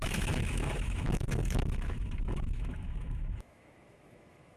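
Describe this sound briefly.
Car crash recorded by a dashcam inside the car.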